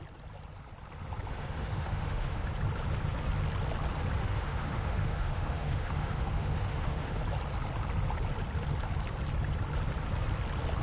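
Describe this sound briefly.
Running water from pool water features, splashing and rushing steadily; it starts abruptly.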